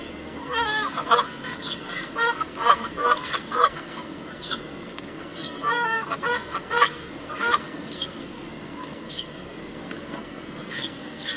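Geese honking in three bouts of repeated calls over the first two-thirds, with short high bird chirps scattered throughout and a steady low hum underneath.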